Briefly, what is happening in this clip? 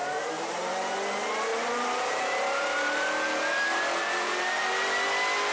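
Supercharged 5.0-litre V8 of an FPV GT running on a chassis dyno. After a stretch of steady noise with a thin whine slowly rising, the engine note holds a few steady speeds.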